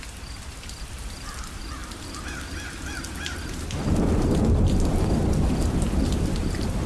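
Steady rain falling, with a roll of thunder that swells in a little after three and a half seconds in and slowly dies away. Before the thunder, a bird calls several times.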